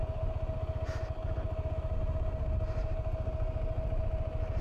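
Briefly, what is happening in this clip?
Motorcycle engine running steadily, a fast low pulsing with a steady high whine over it.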